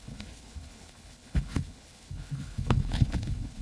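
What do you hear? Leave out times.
Soft rustling and handling noise with a few short knocks.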